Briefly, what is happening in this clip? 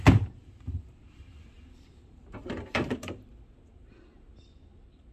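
Plastic freezer drawers being slid in and out and knocked into place: a scattering of separate clicks, knocks and sliding rattles with short pauses between them.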